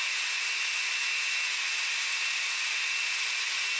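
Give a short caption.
Blender running steadily, pureeing strawberries with cold water: an even whir with a steady high whine on top.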